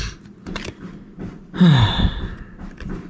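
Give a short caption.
Cardboard trading cards handled, slid and laid down on a wooden tabletop, with small clicks and rustles.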